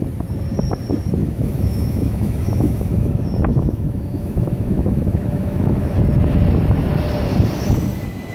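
Rhaetian Railway Bernina Express train running on the rails: a loud rumble with clicks and short high wheel squeals as it takes the tight curve of the Brusio spiral viaduct. The rumble drops away near the end.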